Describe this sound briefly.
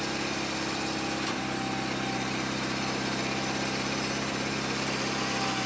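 Mobile Dimension sawmill's engine running steadily at an even speed.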